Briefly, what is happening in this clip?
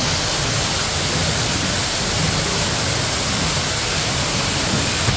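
Artificial indoor waterfall.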